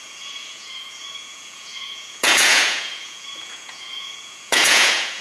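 Pneumatic nail gun firing twice, a little over two seconds apart, driving nails into the wooden frame of a beehive box. Each shot is a sharp crack that trails off over about half a second.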